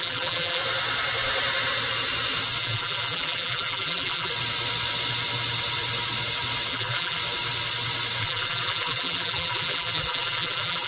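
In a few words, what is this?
belt grinder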